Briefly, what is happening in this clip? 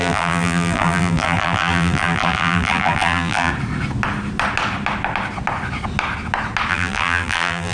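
Chalk writing on a blackboard.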